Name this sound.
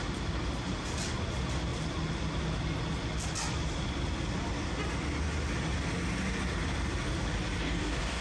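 traffic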